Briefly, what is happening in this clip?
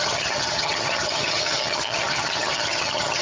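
A spatula stirring thick soya chunk and potato curry in a kadai, a faint, steady wet sloshing of the gravy as it simmers on a low flame.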